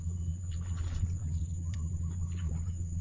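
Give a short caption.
Wind rumbling on the microphone outdoors over open water, with a steady high hiss.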